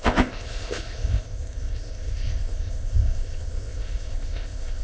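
Brief crinkle of a candy wrapper being handled, twice about half a second in, then quiet room tone with a steady low hum.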